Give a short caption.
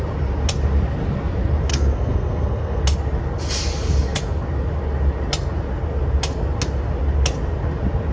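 Freight train headed by a Union Pacific diesel locomotive, moving slowly.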